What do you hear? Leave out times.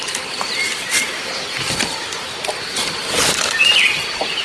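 Chickens clucking.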